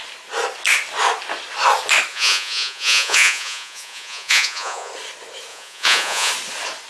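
Finger snaps in a steady beat, about one every 1.2 seconds, with faint vocal sounds between them, then a breathy hiss lasting about a second near the end.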